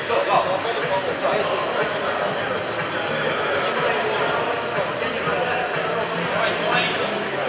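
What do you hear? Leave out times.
Indistinct voices of players and spectators echoing around a large sports hall.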